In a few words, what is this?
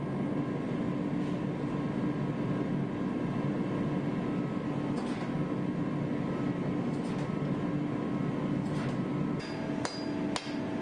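hammer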